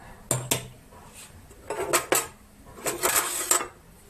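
Metal spoon clinking and scraping against a metal cooking pot as the thick dal is stirred: two quick clinks, then bursts of scraping and clatter about two seconds in and again a second later.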